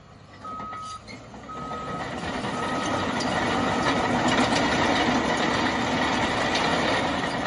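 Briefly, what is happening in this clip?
Cat D6T LGP crawler dozer manoeuvring on its steel tracks, its diesel engine running under load.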